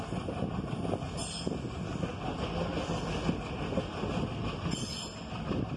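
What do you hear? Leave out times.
Passenger train running steadily, heard from inside a moving coach: continuous wheel-and-rail noise and rushing air.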